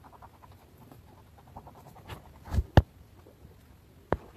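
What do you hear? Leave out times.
A rabbit chewing fresh fenugreek leaves, heard as a faint rapid crunching.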